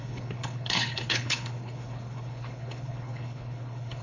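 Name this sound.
cutlery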